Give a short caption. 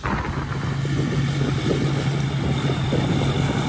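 Cessna 404 Titan's twin turbocharged Lycoming piston engines and propellers during landing: a loud steady drone.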